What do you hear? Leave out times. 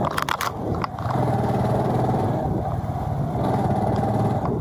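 Small two-wheeler engine running steadily as it rides along a street, with road and wind noise.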